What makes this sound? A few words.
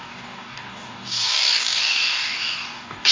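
hammer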